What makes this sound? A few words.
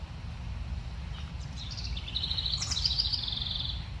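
bird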